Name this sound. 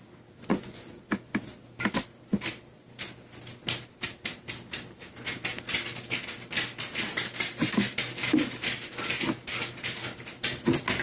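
claws on tile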